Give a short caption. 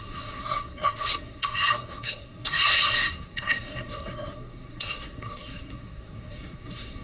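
Wire whisk scraping thick gravy out of a metal skillet into a glass measuring cup: a run of irregular metal scrapes and taps, the pan ringing with the strokes.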